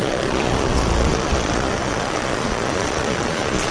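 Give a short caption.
Steady rush of fast-flowing Kaveri River water over rapids.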